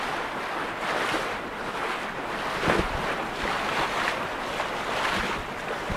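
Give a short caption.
Sailing yacht under sail.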